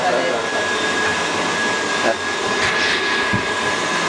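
Tilt-head stand mixer running steadily with a constant high hum, its beater creaming a sugar, molasses and vanilla mixture.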